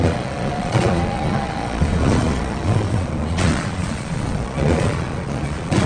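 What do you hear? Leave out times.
Log debarking machine running, stripping bark from logs to round them: a steady, noisy mechanical din with irregular sharp knocks as the logs shift and strike the rollers.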